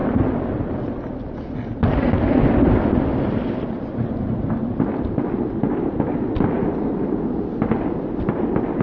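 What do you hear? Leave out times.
Aerial fireworks display: many sharp bangs of bursting shells in quick succession, with crackling between them.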